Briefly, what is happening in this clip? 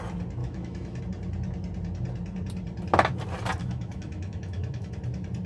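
Steady low mechanical hum in the background, with a few sharp clicks and knocks from handling wires and a soldering iron at an amplifier chassis.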